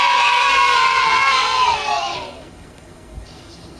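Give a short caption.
A crowd of children cheering and shouting together.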